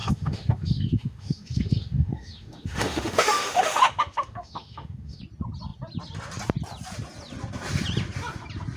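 Chickens and roosters scuffling, with wings flapping and some clucking. The loudest flurry of flapping comes about three seconds in, with more scattered bursts later.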